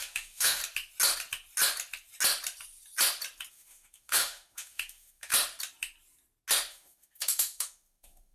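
Crosman 1322 multi-pump pneumatic air pistol being pumped by its forearm lever: about ten pump strokes, each a short sharp sound, coming more slowly toward the end as the charge builds. It is being charged with 10 pumps for a shot.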